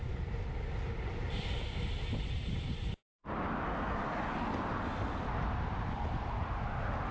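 Wind noise on the microphone of a bicycle-mounted camera while riding, mixed with road traffic passing on the adjacent road. The sound drops out completely for a moment about two and a half seconds in, where two clips are joined.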